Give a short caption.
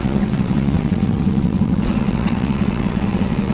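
Ram 1500 TRX's supercharged 6.2-litre V8 running as the truck drives slowly toward and past.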